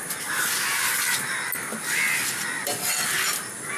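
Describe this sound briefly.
Crows cawing over and over.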